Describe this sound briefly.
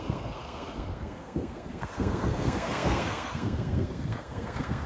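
Small waves breaking and washing up a sandy beach, with gusty wind buffeting the microphone.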